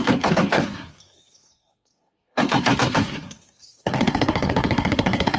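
Browning M2 .50 caliber heavy machine gun firing short bursts of rapid, heavy shots, about nine a second. Two bursts are broken by a gap. They are followed by a longer, very even run of rapid fire near the end.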